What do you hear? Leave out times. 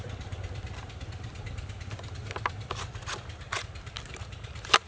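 Short plastic clicks and knocks as eels are shaken out of a PVC pipe trap and its plastic bottle funnel into a plastic bucket, over a steady low rumble.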